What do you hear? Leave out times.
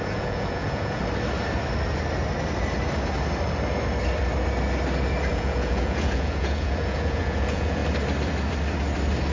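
SRY Rail Link EMD diesel locomotives running, their engines a steady low rumble.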